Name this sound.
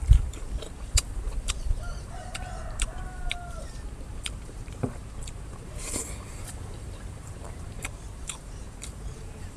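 rooster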